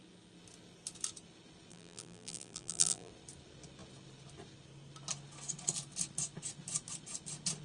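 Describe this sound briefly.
Small metal gun parts and tools clicking and tapping as a folding stock adapter is fitted.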